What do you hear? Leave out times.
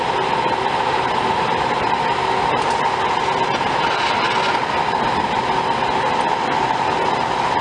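DAMA GMDC-3100 CNC plate drilling and cutting machine running: a loud, steady mechanical hiss and hum with a constant whine, while its gas torch burns marking lines into the steel plate.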